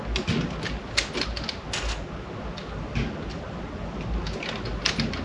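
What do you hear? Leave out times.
Irregular light clicks and rattles of a camera tripod's ball head being handled and adjusted by hand, in two loose clusters.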